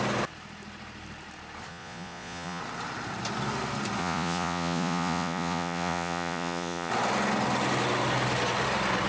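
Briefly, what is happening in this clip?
Mercedes-Benz Unimog truck's diesel engine running steadily as it crawls off-road.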